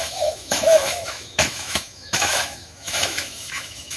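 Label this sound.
hoe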